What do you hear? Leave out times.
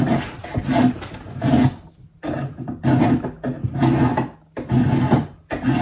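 Hand file cutting a small piece of brass clamped in a bench vise, shaping it into a wedge.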